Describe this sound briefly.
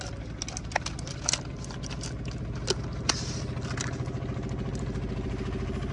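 An engine runs steadily, getting slightly louder over the stretch, with scattered sharp clicks and knocks close to the microphone.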